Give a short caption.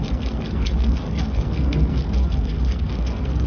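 A sugar glider eating, with many small, quick clicks from nibbling and chewing its food, over a steady low hum.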